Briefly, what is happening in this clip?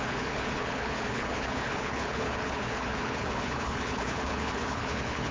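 Colored pencil shading on drawing paper: a steady, dry scratching hiss of quick back-and-forth strokes.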